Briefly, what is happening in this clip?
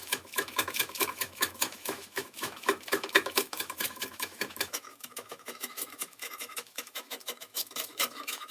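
A freshly sharpened, restored antique draw knife shaving hair off a forearm with a dense fine crackle, the sign of a keen edge.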